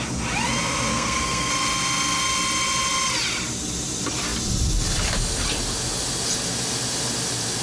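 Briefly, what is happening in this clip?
Tornos DT 26 Swiss-type CNC lathe machining a brass bone screw: a steady spindle whine with cutting noise, its pitch dropping and climbing back several times as the spindle changes speed.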